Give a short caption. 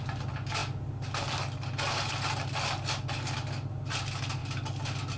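Aluminium kitchen foil crinkling and rustling irregularly as it is pressed and crimped around the edges of a baking dish.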